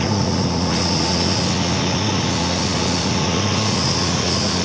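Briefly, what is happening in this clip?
Single-engine Cessna's piston engine and propeller running steadily in flight, heard inside the cabin.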